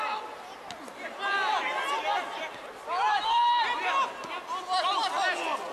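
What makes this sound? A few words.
crowd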